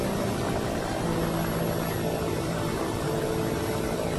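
Helicopter rotor and engine noise heard from on board, loud and steady.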